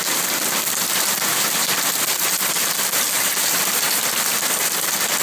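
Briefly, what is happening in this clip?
Heavy rain falling steadily, streaming off a fabric awning and splashing into water running over the ground, with a dense patter of drops throughout.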